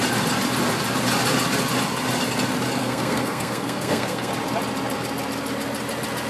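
Fendt 207 V tractor engine running steadily under load at low revs, about 1600 rpm, with the noise of a 2 m flail mulcher shredding grass behind it at about 15 km/h.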